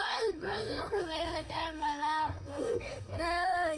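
A child's high-pitched voice drawn out in long, wavering whines, without words: one lasting about two and a half seconds, then a second near the end.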